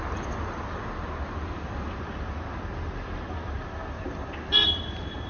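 Roadside street background with a low steady rumble, and a short, high vehicle horn toot near the end.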